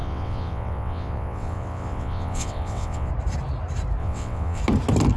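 Light metal clicks and scrapes as a calcium-seized hose coupling is worked loose from a hose bib with pliers, ending in two sharp clicks a little after four and a half seconds in, over a steady low rumble.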